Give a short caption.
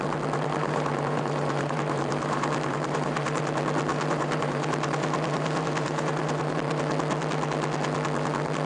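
Motorboat engine running steadily at cruising speed, a constant drone, with crackling buffeting over it from wind hitting the microphone as the boat moves.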